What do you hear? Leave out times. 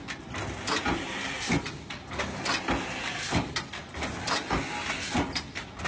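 CNC pipe punching press repeatedly punching holes through square steel tube, a rapid run of sharp metal strikes.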